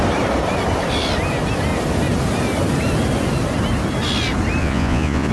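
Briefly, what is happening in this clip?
Rough sea surf.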